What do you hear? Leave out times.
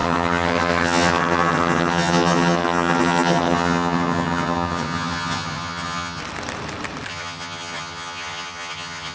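Steady rain ambience.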